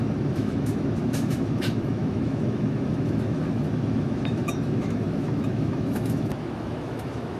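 Steady low rumble of an airliner cabin in flight, with a few light clicks and clinks; the rumble drops a little about two-thirds of the way through.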